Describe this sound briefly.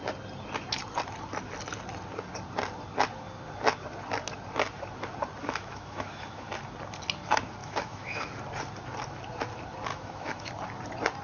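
Airplane passing overhead.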